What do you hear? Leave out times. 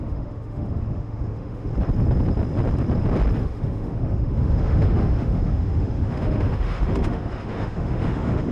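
Royal Enfield Continental GT 650's parallel-twin engine running steadily at highway cruising speed, with wind buffeting the microphone in gusts that swell and fade.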